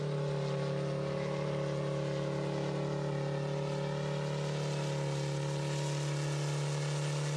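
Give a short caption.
Semi-truck's diesel engine held at full revs at an almost unchanging pitch during a burnout, with the hiss of its rear tyres spinning on pavement.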